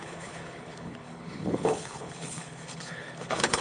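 Flattened cardboard boxes being handled and pulled from a pickup bed: a few sharp crackles and knocks near the end, over a steady low hum. A short call rises and falls about halfway through.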